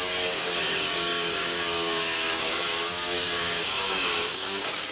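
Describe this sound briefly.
Angle grinder grinding the heads off steel rivets, its whine wavering and dipping in pitch as it bears into the metal.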